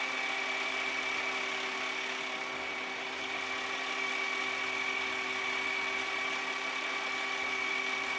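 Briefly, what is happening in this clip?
Fire department ladder truck's engine running steadily, with a steady whine over it as it powers the raised aerial ladder.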